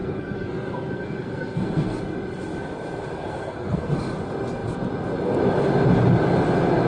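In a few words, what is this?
train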